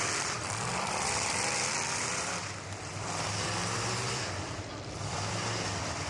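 Dodge Ram pickup's diesel engine running loud at high revs, its pitch rising and falling, with brief dips about three and five seconds in.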